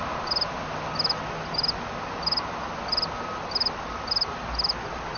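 A cricket chirping steadily, short high chirps of three or four quick pulses each, repeated about twice a second, over a steady high-pitched hum.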